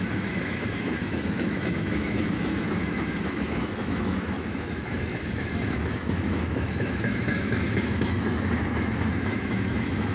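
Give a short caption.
A freight train of loaded container flatcars rolling past close by: a steady, continuous rumble of steel wheels on the rails.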